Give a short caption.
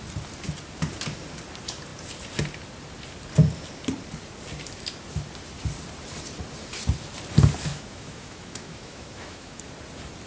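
Scattered light taps and a few thuds, irregular, from a puppy playing with a plastic toy ball on a laminate floor: paws, claws and the ball knocking on the boards.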